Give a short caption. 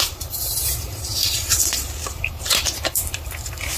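Blue masking tape being peeled and torn off the steel head of a hatchet multitool: irregular crackling rips and crinkles.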